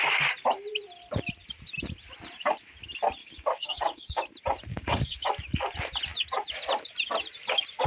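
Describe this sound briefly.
Newly hatched native baladi chicks peeping in short, high cheeps.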